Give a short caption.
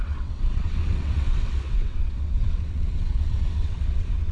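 Wind buffeting the microphone in a steady low rumble, over small waves washing onto a sandy beach.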